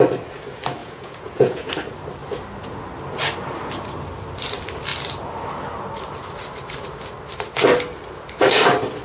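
Wide insulation tape being peeled off the roll and wrapped around a plasma torch hose, heard as a series of short rasping pulls and handling sounds. The longest and loudest comes near the end, as the tape is cut with a utility knife.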